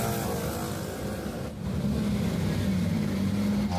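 Highway traffic: motor vehicle engines running past, with the engine note rising and falling.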